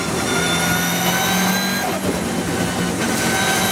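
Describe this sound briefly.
Turbocharged hillclimb car's engine heard from inside the cabin.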